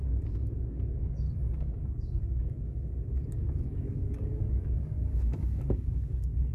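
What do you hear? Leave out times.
Car interior noise while driving on a cracked asphalt road: a steady low rumble of engine and tyres, with a few small knocks scattered through it.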